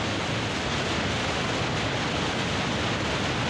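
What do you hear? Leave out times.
Water pouring over a weir in full flood: a dense, steady rush of falling water.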